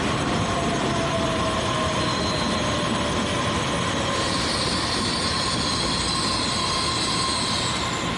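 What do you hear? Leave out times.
Taiwan Railway EMU3000 electric train pulling into the platform and braking to a stop.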